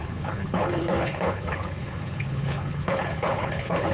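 Thin plastic bag crinkling in the hands, in short irregular crackles.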